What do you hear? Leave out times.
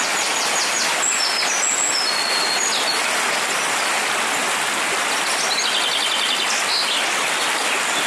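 A soft, steady water hiss with small songbirds chirping and trilling on and off over it: a nature soundscape.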